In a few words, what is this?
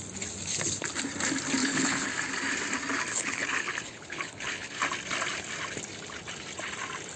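hose water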